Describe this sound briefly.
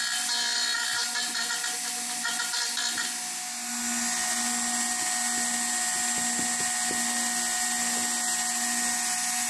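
Router spinning a 1/4-inch cutter through aluminum plate.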